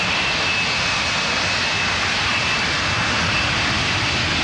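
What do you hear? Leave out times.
Harrier jet's Pegasus turbofan running with a steady high whine over a roar of jet noise.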